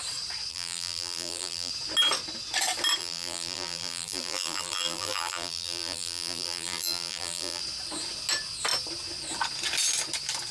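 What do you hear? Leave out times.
Bowls clinking and knocking against each other and against bamboo shelf slats as they are lifted from a plastic basket and set down one after another, in irregular runs of short clinks.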